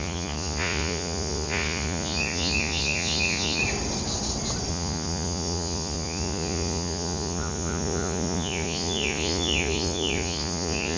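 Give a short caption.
Steady chorus of insects with wild birds calling over it.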